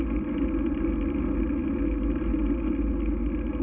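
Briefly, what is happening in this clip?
Steady rumble of wind and tyre noise on a GoPro carried along asphalt on a bicycle, dull and lacking in treble, with no changes in speed.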